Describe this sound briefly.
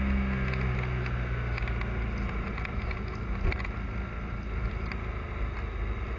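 Motorcycle engine running under way.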